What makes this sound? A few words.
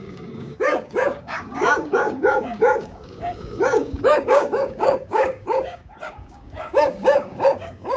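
dog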